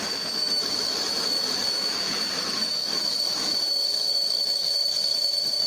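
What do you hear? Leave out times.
An EP09 electric locomotive and its InterCity coaches rolling past on the rails.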